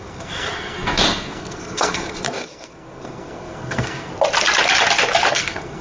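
Knocks and clicks of a bottle and a small glass being handled on a kitchen counter, then liquid supplement glugging as it is poured into a shot-sized measuring glass for about a second, near the end.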